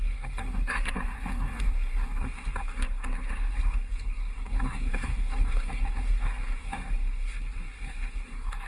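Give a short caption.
Wind buffeting the microphone over the rush of water along a racing sailboat's hull as it sails fast in strong wind, with scattered knocks and splashes.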